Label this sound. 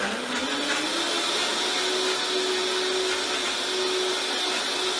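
blender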